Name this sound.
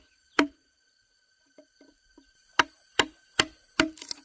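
mallet and chisel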